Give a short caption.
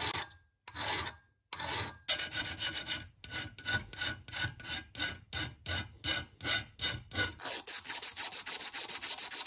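A round hand file rasping on the metal of an antique nail puller part clamped in a vise.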